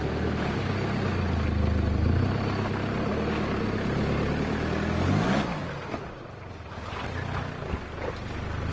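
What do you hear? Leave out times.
Toyota Hilux's 3-litre 1KD turbo-diesel engine running at low speed, its revs rising and falling as the vehicle crawls over rough ground off-road.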